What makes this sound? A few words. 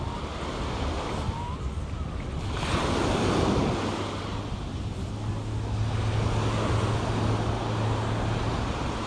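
ocean waves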